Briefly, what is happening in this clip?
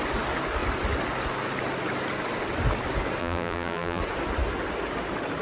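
Shallow, rocky mountain creek running over stones, a steady rushing babble of water.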